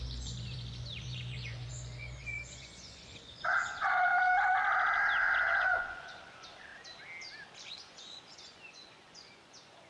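A rooster crows once, a loud drawn-out call starting about three and a half seconds in, with small birds chirping and singing around it.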